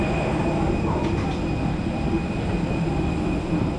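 Steady loud rumble with a constant thin high whine: aircraft and ramp machinery noise in the jet bridge at the open cabin door of an Airbus A320neo.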